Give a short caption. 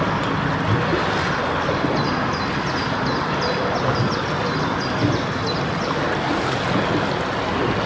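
Steady rush of water and wind as a yacht moves slowly along a narrow channel.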